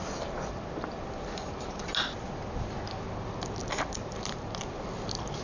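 A person eating crab: chewing, and the shell cracking and being picked apart by hand. There is a sharp click about one and a half seconds in and a few small crackles near the end.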